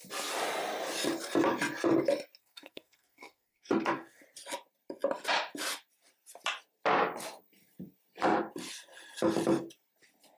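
Plywood boards being handled over a workbench: a couple of seconds of scraping and rubbing, then a string of sharp wooden knocks and clatters, about one a second, as the pieces are knocked against each other and set down.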